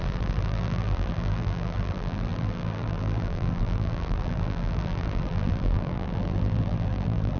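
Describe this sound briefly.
Sea surf breaking and washing up a beach of round pebbles (mongdol), a continuous rushing wash that swells and eases, with wind rumbling on the microphone.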